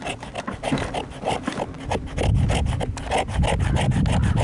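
Knife blade scraping down a resin-rich fatwood stick in quick, even strokes, about six a second, rasping off fine resin dust for fire tinder.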